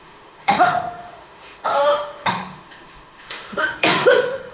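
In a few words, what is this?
human voice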